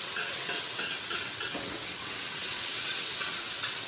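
Chopped tomato masala sizzling on a flat tawa griddle, with steel spatula tongs scraping and tapping against the griddle in several short strokes over a steady frying hiss.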